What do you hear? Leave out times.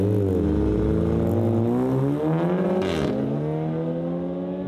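A Mazda RX-8 and another car at a drag strip start line, their engines revved in short uneven blips.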